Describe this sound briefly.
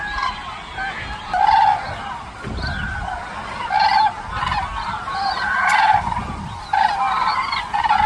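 A flock of common cranes calling in flight: many trumpeting calls overlapping without pause.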